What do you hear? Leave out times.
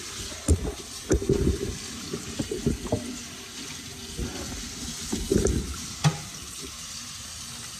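Kitchen prep handling: several knocks and bumps of items on the counter.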